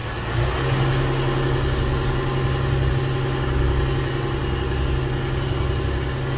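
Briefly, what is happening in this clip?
River ferry's engine running steadily with a low hum and evenly spaced overtones, over the wash of the river water.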